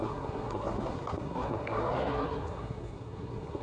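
Yamaha YZ250 two-stroke dirt bike ridden along a dirt trail, its engine running low and fairly steady under the noise of the ride, with a few sharp knocks.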